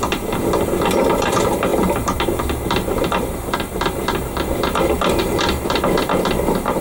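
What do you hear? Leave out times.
Warco WM180 lathe carriage being wound along the bed by hand.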